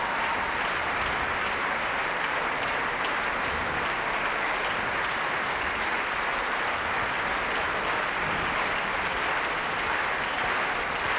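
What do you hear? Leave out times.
Audience applauding steadily.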